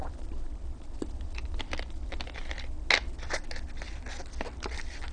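Plastic water bottle crinkling and clicking in the hands while it is drunk from and its cap is screwed back on: scattered small crackles, over a low steady hum.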